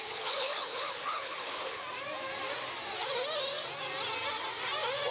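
Several RC truggies racing, their high-pitched motor whine rising and falling as they accelerate and slow through the corners, with two louder rushes of noise about half a second in and near the middle.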